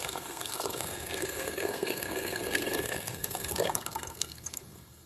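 Hot water from an electric kettle poured in a stream into a stainless steel pot over pieces of cholla wood, splashing steadily. The pour tails off with a few drips and stops near the end.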